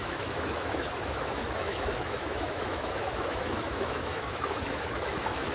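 Shallow stream's current rushing steadily over a riffle.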